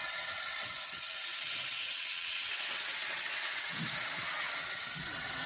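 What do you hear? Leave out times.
0-8-0T tank steam locomotive starting its train: a loud, steady hiss of steam blowing from its open cylinder drain cocks.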